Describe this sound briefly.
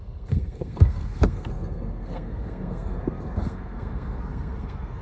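Steady low road rumble of a car in motion, with several sharp bangs.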